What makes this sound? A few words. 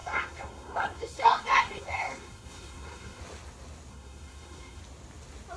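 child voice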